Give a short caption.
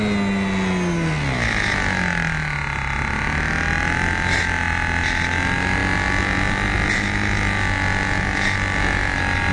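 Electric motor and propeller of a HobbyZone Champ micro RC plane whining, recorded by a keychain camera on board, over a constant rush of air.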